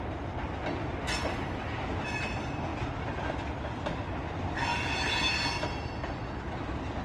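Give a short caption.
Freight train cars rolling past steadily, wheels clacking over the rail joints.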